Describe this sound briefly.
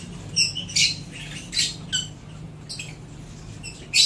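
Budgerigar squawking in rapid, harsh, high-pitched bursts over a low steady hum, after a few short calls.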